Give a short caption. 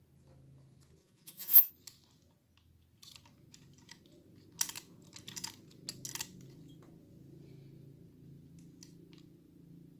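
A freshly reassembled VW Saveiro G6 tailgate handle being tested by hand: sharp clicks and snaps from its lock cylinder and lever mechanism as it is worked.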